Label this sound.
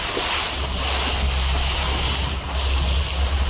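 boat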